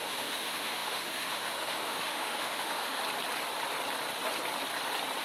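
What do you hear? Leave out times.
Small waterfall pouring down a rock face into a plunge pool: a steady rush of falling water, growing slowly louder.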